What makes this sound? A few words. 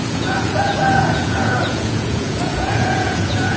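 rooster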